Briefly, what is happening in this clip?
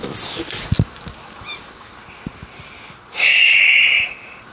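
Paper food wrapper being handled.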